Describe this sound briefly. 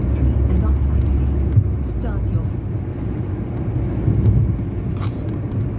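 Car interior while driving: the engine's low hum and road rumble, stepping to a new pitch several times as the car changes speed.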